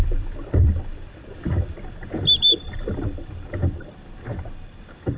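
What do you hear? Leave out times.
Oars of a Venetian rowing boat (voga veneta) working the water: a steady run of uneven splashes and knocks from the strokes, with three brief high squeaks.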